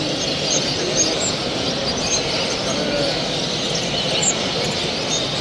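Many caged show finches and canaries chirping and singing at once: a dense, overlapping chorus of short high calls with no pauses, over a steady low murmur.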